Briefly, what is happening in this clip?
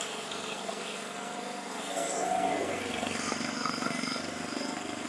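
Petrol engine of a remote-controlled, self-propelled flail mower running steadily as it cuts grass.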